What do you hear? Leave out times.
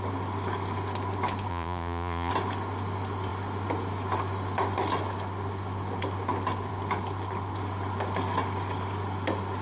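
A slotted spatula stirring a thick chicken stew in a stainless steel pot: wet stirring with scattered light clicks and knocks of the spatula against the pot, over a steady low hum.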